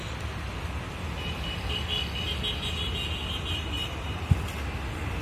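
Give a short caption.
Jhal muri mix being shaken and worked in a plastic cup.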